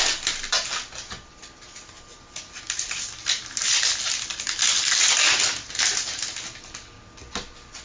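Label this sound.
card packs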